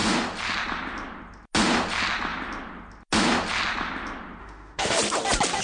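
Three single gunshots about a second and a half apart, each with a long echoing tail that is cut off sharply as the next begins. They are followed by a quick clatter of sharp metallic clicks and knocks that ends in a short falling whine.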